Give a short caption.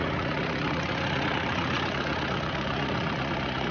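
Tractor's diesel engine running steadily at a low idle.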